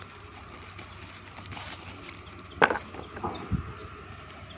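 Leaves and stems of a siling labuyo chili plant rustling as a hand picks the peppers, with one sharp click about three seconds in.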